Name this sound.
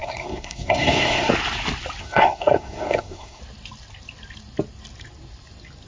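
water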